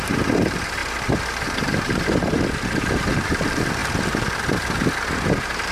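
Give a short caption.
Vintage tractor engines running under ploughing work, with uneven gusts of wind buffeting the microphone.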